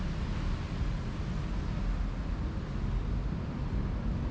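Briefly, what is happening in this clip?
Steady road-traffic noise from a busy multi-lane city street below: a low, even rumble with no single event standing out.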